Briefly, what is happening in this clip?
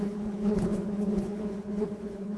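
Honeybees buzzing in a steady drone.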